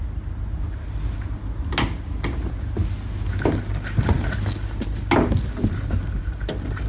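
Irregular light clicks and rattles as a pet squirrel monkey climbs the vertical window-blind slats on its lead. The lead's metal clip jingles now and then, and the louder rattles come about one and a half, three and a half and five seconds in.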